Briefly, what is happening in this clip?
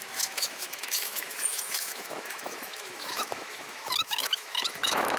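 Sheet-metal chimney roof flashing being handled and set down on asphalt shingles: scattered light clicks and metallic rattles, a few brief squeaks.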